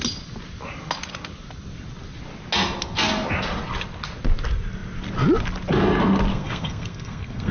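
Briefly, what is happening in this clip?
Tree climber's metal climbing hardware clinking and rope and gloves scuffing on maple bark in scattered, irregular clicks and rustles, with a few brief muffled voices.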